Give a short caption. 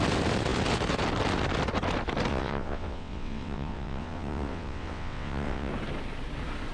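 Heavy wind noise buffeting the microphone of a car at speed on track, with the engine running underneath.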